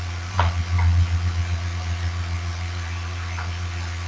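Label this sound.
mains hum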